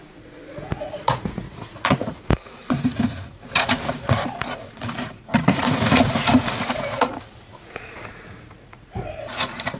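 A clear plastic locust tub being handled and opened: a few sharp clicks and knocks of the plastic, then stretches of rapid crackling and rattling, first about three and a half seconds in and again near the end.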